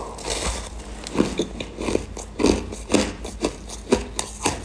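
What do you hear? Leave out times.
Frozen buckwheat ice being bitten and chewed: a steady run of short, crisp crunches, one after another.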